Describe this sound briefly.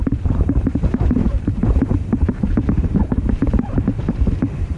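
Mountain bike riding fast down a dirt trail: a constant low rumble of knobby tyres on packed dirt, with dense rattling and knocking from the bike jolting over the ground.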